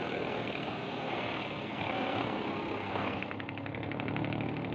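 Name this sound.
wood chipper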